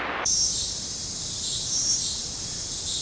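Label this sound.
insects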